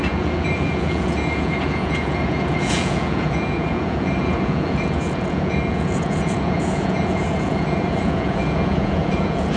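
Diesel-electric freight locomotives running as the consist rolls slowly past, a steady low engine rumble. Two short hisses of air cut in, about two and a half seconds in and again at the end.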